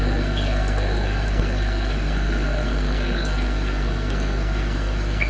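Aquarium equipment running: a steady low hum with faint bubbling water, and one soft click about a second in.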